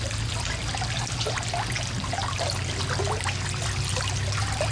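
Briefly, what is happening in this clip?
Water splashing and trickling in a pond crowded with farmed frogs, many small irregular splashes and clicks over a low steady rumble.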